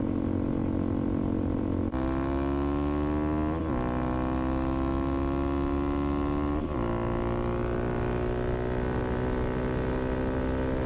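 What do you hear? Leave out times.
Suzuki DR-Z400SM's single-cylinder four-stroke engine running at a steady cruise.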